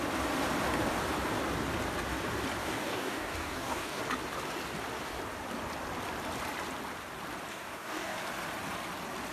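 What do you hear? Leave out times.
Small sea waves washing in over barnacle-covered rocks and draining back between boulders, a continuous rushing and swirling of water that swells and eases, with a few light taps.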